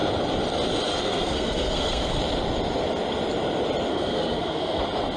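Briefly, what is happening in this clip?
Ocean surf washing and breaking against sea rocks, with wind buffeting the microphone.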